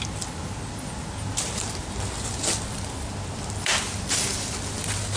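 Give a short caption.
Dry wood being worked by hand: about half a dozen sharp wooden cracks and knocks at irregular intervals.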